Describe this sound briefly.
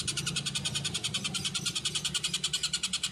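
Oriental dollarbird giving its harsh call as a long, unbroken run of rapid, evenly spaced notes. A low rumble comes and goes underneath.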